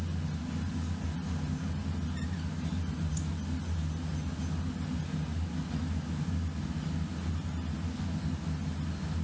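Steady low mechanical rumble of a machine running, even and unbroken throughout.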